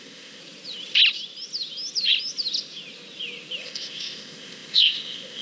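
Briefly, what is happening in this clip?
Wild birds calling: short, sharp high chirps that sweep downward.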